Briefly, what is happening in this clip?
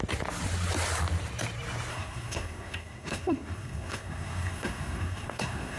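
Sugar cane being chopped with a knife.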